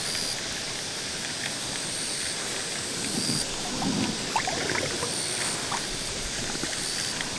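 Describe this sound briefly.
Insects chirring outdoors: a fast, very high, continuous pulsing.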